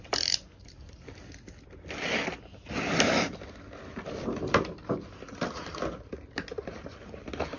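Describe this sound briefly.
Clear plastic packaging being cut with a utility knife and pulled apart, crackling and rustling, with many scattered sharp plastic clicks and knocks as a plastic whack-a-mole toy is handled.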